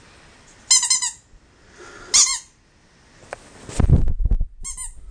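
Squeaky cupcake dog toy squeezed by hand, giving a quick run of squeaks, then a single squeak, then a short one near the end. Dull low thumps and rumbling come between the last two.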